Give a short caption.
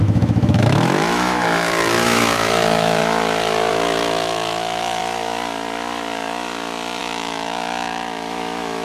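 Polaris RZR XP 1000 parallel-twin engine in an off-road buggy, running under load while driving off-road, the revs falling and rising with the throttle.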